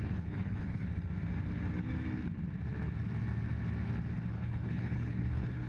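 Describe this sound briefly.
Toyota Corolla GT rally car's engine heard from inside the cabin, running hard at high revs. Its pitch rises and drops several times with throttle and gear changes, over steady tyre and road noise.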